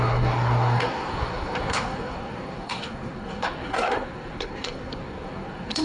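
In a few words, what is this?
lathe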